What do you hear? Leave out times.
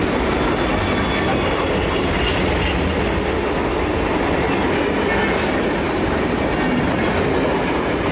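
Freight train hopper wagons rolling past right beside the microphone, steel wheels clattering steadily over the rail joints.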